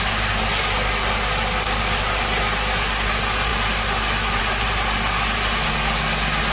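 Coal stoker's electric drive motor and reduction gearbox running, a steady low hum. A slight change in the hum's tone comes about six seconds in.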